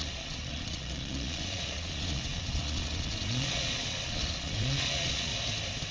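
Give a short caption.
Small motorcycle-type engine of a Berkeley sports car running and being revved over and over.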